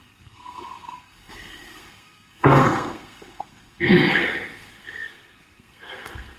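A man breathing hard after a round of intense exercise: four loud, noisy exhales with quiet between them, the loudest and sharpest about two seconds in.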